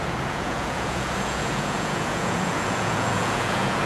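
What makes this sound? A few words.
jet airliner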